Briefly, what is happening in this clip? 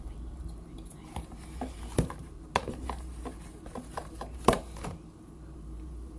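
Irregular light clicks, taps and scrapes of slime being mixed by hand and with a metal spoon in a clear plastic tub.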